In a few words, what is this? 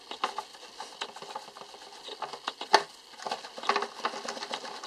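lizard on substrate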